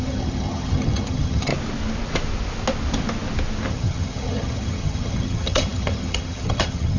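Small plastic Lego Technic parts clicking as a towball hitch piece is fitted onto a model tractor's rear: a few faint, scattered sharp clicks, with soft handling thumps in the second half.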